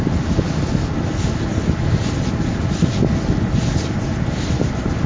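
Steady low mechanical hum with a few faint light clicks as the Rivett 608 lathe spindle is turned slowly for a runout check.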